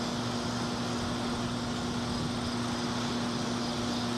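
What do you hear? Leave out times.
Steady mechanical hum with a low, constant tone, from an air-conditioning unit running outside the building.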